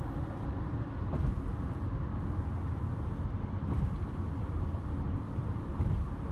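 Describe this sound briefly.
Road noise of a car moving at highway speed, heard from inside the cabin: a steady low rumble.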